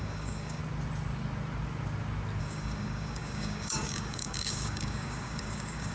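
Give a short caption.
Hot soldering iron tip being worked with solder wire and rubbed on the stand's damp sponge: faint scraping and small crackling ticks over a steady low hum.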